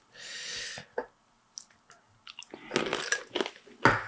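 Crunchy chewing of coconut-cream-coated peanuts, as scattered crisp crackles that bunch together about three seconds in, after a short hiss near the start.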